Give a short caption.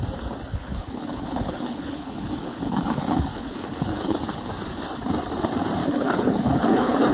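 Wind buffeting the microphone together with the scraping hiss of riding down packed snow.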